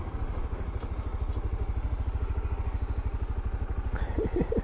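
Motorcycle engine running steadily as the bike rolls along a dirt track, its exhaust pulses fast and even.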